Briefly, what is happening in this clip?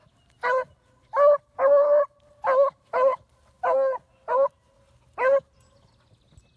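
A rabbit hound giving voice on a scent line.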